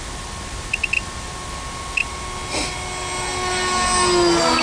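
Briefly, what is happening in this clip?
Electric motor and propeller of a radio-control plane whining as it flies past.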